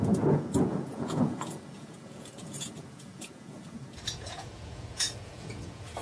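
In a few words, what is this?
cylinder head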